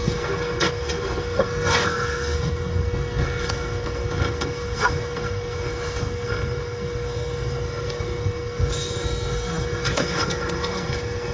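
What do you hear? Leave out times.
Compressed air being fed into a cylinder of a 4G63 engine held at top dead centre, a faint steady hiss and hum as the air escapes through the intake side, which the owner takes for a sign of bent valves. Scattered sharp clicks.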